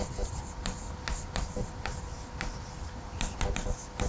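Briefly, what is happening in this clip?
Chalk writing on a chalkboard: a run of short, irregular taps and scratches as letters are written.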